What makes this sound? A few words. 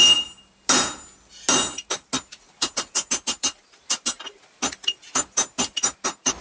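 hammer on anvil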